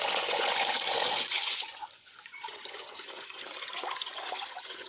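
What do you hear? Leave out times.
Water gushing and splashing from the outlet of a homemade 12 V pump built on a 775 DC motor, spraying into a plastic bucket and pouring onto wet ground.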